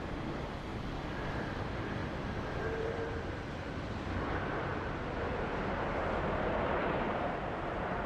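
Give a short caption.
Jet engines of an Airbus A380 (Engine Alliance GP7200s) on the landing rollout.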